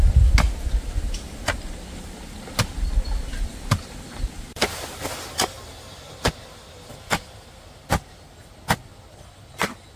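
Evenly spaced sharp clicks or knocks, about one a second, with a low rumble at the start.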